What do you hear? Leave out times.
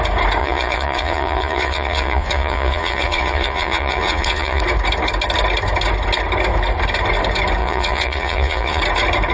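Class 3 off-road race truck's engine running under load on a rough dirt road, its pitch rising and falling with the throttle. The truck's body and suspension rattle constantly over the bumps.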